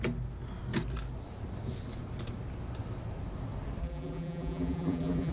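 A few light clicks and knocks of metal as a laptop-stand pole is handled and slipped down onto its floor-mount post, over a steady low rumble.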